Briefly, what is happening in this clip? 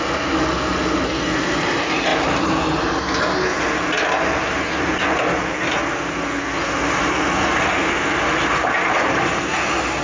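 Hydraulic excavator's diesel engine running steadily under load while it digs earth and loads a dump truck.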